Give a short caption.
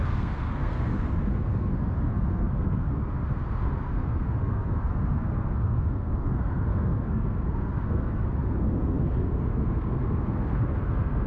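Steady road noise of a car driving.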